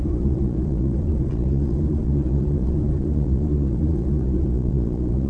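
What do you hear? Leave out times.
Cabin noise of a Boeing 737-700 airliner in flight: the steady drone of its CFM56-7B turbofans and rushing air, with a steady low hum running through it.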